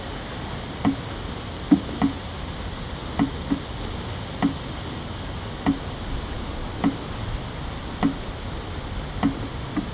Ares, A Coruña, Spain - Rain25082015LCG
Recorded from an attic window using a Zoom H2n.